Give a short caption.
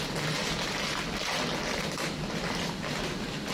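A plastic bag of dry pasta crinkling as it is tipped and emptied into a pot, with a few sharp clicks scattered through.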